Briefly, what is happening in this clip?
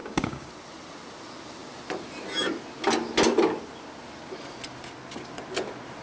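Riding lawn tractor's engine running steadily.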